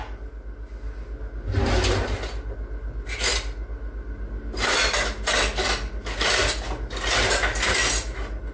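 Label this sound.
dishes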